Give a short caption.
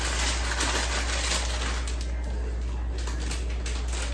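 Kitchen handling sounds: a plastic bread bag rustling and an oven door being opened as frozen Texas toast goes into the oven, over a steady low hum.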